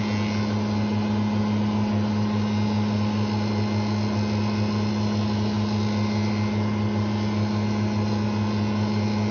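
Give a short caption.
Spindle moulder running with a steady hum while its cutter machines a strip of red deal into a moulded handle profile.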